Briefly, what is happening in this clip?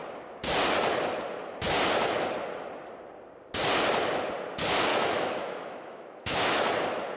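A pressurised fire extinguisher bursting when hit.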